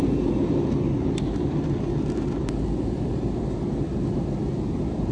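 Airliner cabin noise heard from a window seat: the steady low rumble of the jet engines and airflow during the approach to land.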